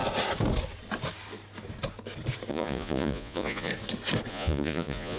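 Cardboard packaging inserts being handled and pulled about in a box: a steady run of scrapes, rustles and sharp knocks, with heavier thuds about half a second in and again near the end.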